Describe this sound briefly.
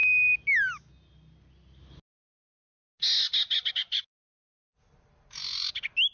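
Common iora (sirtu, cipoh) calling over and over. Long, level whistled notes each end in a sharp downward slur, and they alternate with quick chattering bursts, with short silent gaps between phrases.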